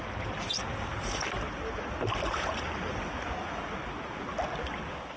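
A few short, sharp clicks and knocks of fishing tackle being handled, a landing net and pole against the seatbox, over a steady outdoor hiss.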